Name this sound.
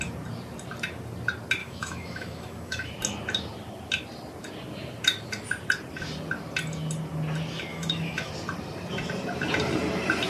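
coffee drip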